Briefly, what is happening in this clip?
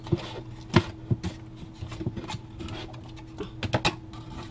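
Scissors snipping through thin cardstock covering a cardboard box corner, with the card crinkling and being handled. The sound is a series of sharp, irregular clicks and crackles.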